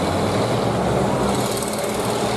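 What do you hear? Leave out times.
Combine harvester engines running in a steady drone, the engine note shifting several times as the machines manoeuvre.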